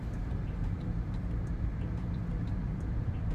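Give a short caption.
A car driving in traffic, heard from a dash cam: a steady low rumble of engine and tyres on the road.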